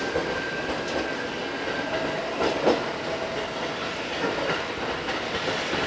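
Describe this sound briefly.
Shinano Railway SR1-series electric train moving off along the tracks, its wheels clacking irregularly over rail joints and points.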